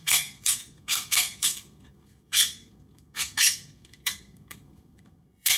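Trigger and hammer mechanism of an Auto 9 replica pistol kit being worked over and over, giving about a dozen sharp snapping clicks at uneven spacing, some in quick pairs. This is a check that the trigger-to-hammer linkage slides freely.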